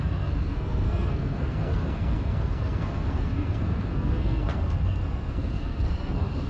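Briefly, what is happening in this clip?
Roadside street ambience: a steady low rumble of traffic.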